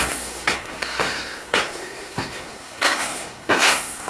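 Footsteps climbing concrete stairs littered with plaster debris, about two steps a second with a pause in the middle, the last steps the loudest.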